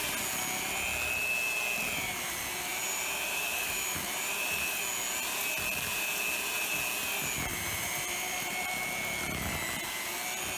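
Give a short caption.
Black & Decker electric hand mixer running steadily, its beaters whisking cake batter in a bowl. The motor's high whine wavers a little in pitch throughout.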